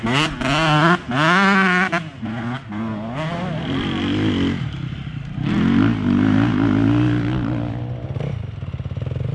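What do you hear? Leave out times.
Enduro dirt bike engines revving hard as the bikes pass close by.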